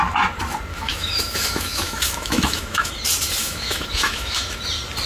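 Scattered light knocks and rustles of custard apples being picked up off dry, leaf-strewn ground, with a few short animal calls, one about a third of a second in and another around three seconds in.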